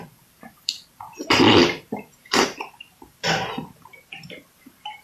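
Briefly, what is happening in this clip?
Close-up wet eating sounds: slurping and chewing of food dripping with sauce, in a string of short, irregular bursts.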